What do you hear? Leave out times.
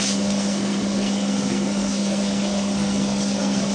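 Marine aquarium's pumps and water circulation running: a steady low hum over an even rush of moving water.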